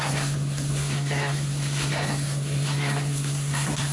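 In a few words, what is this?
knife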